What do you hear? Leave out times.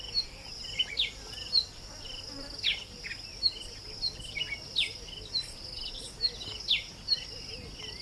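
Bush ambience: a steady, high-pitched insect drone, with many short, falling bird chirps scattered irregularly over it.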